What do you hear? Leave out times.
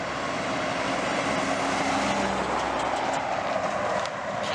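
Heavy articulated trucks driving past one after another, their diesel engines running under steady tyre and road noise.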